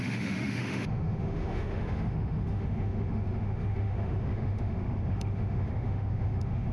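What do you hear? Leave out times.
A moving intercity train heard from inside the coach: steady, loud wheel-and-rail rumble.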